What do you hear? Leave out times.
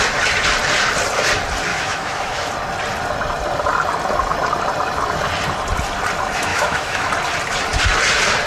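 Water from a garden hose running and splashing over pea seeds held in a mesh bag in a stainless steel sink, while hands rub the wet seeds: the initial rinse that clears dust and debris off the seed before sanitizing.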